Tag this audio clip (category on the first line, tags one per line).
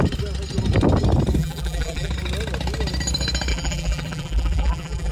Sound effects > Other mechanisms, engines, machines
construction
noise
work